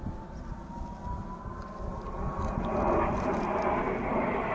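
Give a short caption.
Jet engines of the Blue Impulse formation's Kawasaki T-4 trainers passing overhead. A faint jet whine rises gently in pitch.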